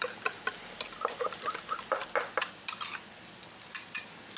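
Wire whisk clicking and scraping against a small glass bowl as it beats a mayonnaise sauce, in quick irregular strokes with a brief pause a little past three seconds in.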